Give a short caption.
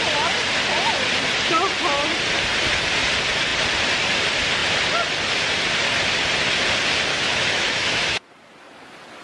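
Steady rush of a forest creek or river. It comes in three sections.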